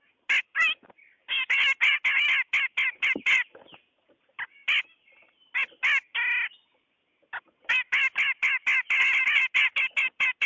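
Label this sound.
bulbul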